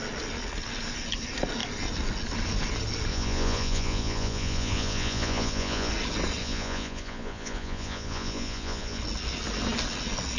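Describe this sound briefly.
Mountain bike being ridden over dirt singletrack: tyres rolling and the bike rattling, with scattered sharp clicks and knocks. The rear hub buzzes in stretches while the rider coasts.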